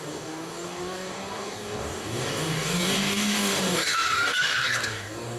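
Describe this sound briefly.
Toyota Vitz race cars launching one after another from a standing start.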